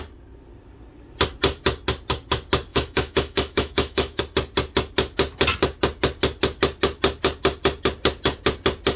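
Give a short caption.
Quick, even metal taps on a flat punch straightening the bent edge of an aluminum rudder on a plastic cutting-board block. Four taps, a short pause.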